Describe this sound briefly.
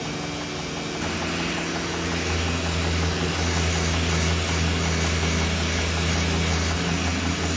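Belt grinder running with its abrasive belt sanding the wooden handle scales of a knife.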